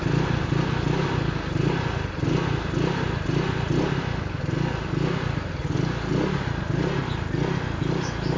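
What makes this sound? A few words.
scooter engine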